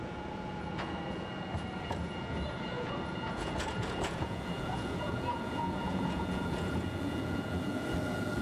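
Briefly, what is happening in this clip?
Rotterdam RET city tram passing close by on curved street track: a steady rolling rumble that grows louder as it nears, with several high steady squealing tones from the wheels on the curve.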